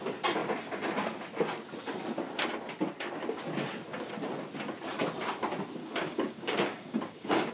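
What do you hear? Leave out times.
Continuous irregular metallic clattering and knocking from a pig transport trailer, its metal floor, bars and panels rattling as the pigs inside shift about.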